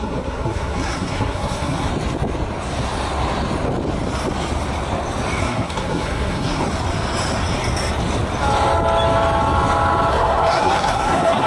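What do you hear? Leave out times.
Freight train's hopper cars rolling past on the rails with a steady rumble of wheels.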